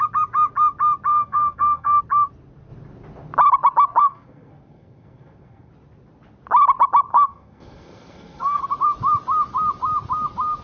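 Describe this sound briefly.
Zebra dove (perkutut) singing loudly.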